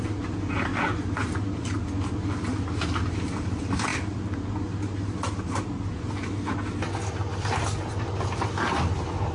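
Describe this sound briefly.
Long rubber dishwashing gloves being tugged and peeled off by hand: irregular rubbery rustles, squeaks and slaps.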